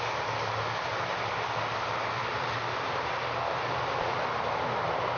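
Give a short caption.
Airbus A380's four Rolls-Royce Trent 900 jet engines at taxi power, a steady jet roar with a faint low hum underneath.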